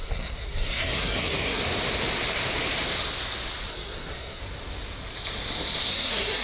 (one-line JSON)
{"title": "橋仔村, Beigan Township - Small beach", "date": "2014-10-15 12:58:00", "description": "Small village, Small beach, Sound of the waves, Birds singing", "latitude": "26.23", "longitude": "119.99", "altitude": "17", "timezone": "Asia/Taipei"}